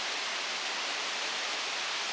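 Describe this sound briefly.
Waterfall.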